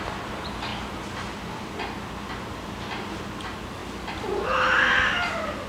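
A cat meows once, a drawn-out meow of about a second starting about four seconds in, over faint scattered clicks and rustles.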